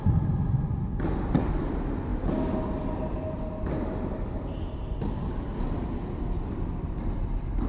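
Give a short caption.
Steady rumbling hum of an indoor tennis hall.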